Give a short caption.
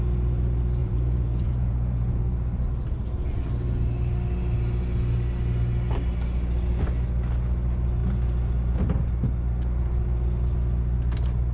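Boat engine running with a steady low drone.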